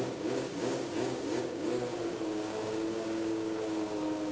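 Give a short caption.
Judd GV10 3.5-litre naturally aspirated V10 of a 1992 Lola T92/10 Group C car warming up. It runs at a steady fast idle.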